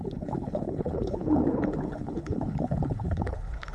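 Low underwater bubbling and gurgling water noise, with scattered faint clicks.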